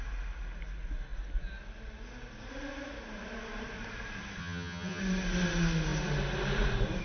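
Race car engines driving past at speed on a street, one engine rising in pitch as it accelerates, loudest about five and a half to six and a half seconds in.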